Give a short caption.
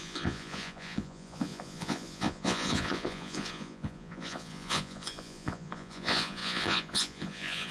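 Pocket knife slitting the tape on a cardboard box, a run of short scrapes and clicks.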